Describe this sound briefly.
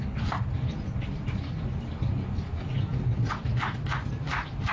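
Chef's knife slicing a red onion on a plastic cutting board: two separate cuts.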